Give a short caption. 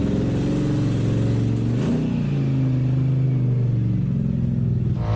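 Polaris Scrambler 1000 ATV engine through a new RJWC Krossflow dual exhaust.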